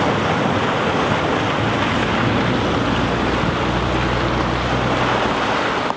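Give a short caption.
Off-road vehicles driving through a muddy water crossing, their tyres splashing through the water over the steady running of the engines.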